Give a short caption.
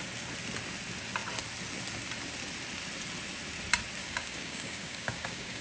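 Sausages sizzling as they fry in a pan, a steady hiss, with scattered clicks and scrapes of a metal slotted spatula against the pan as they are turned.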